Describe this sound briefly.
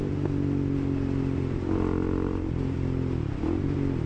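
The single-cylinder engine of a 2017 KTM Duke 390 runs loud and open through an exhaust with the catalytic converter and baffles removed. It accelerates away from a roundabout.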